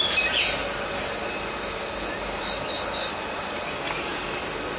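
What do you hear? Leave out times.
Insects chorusing at night: a steady high trill.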